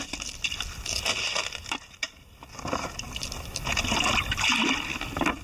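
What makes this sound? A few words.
water pouring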